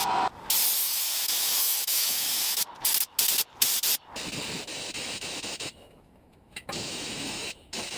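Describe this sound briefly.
Compressed-air gravity-feed spray gun hissing as it sprays paint, cutting off and restarting many times as the trigger is released and pulled.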